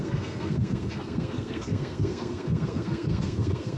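Low, uneven rumbling noise coming over a video call, with no clear rhythm.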